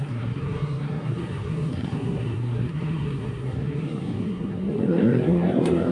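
Street traffic: a steady low engine rumble, with a motor vehicle's engine growing louder and closer about five seconds in.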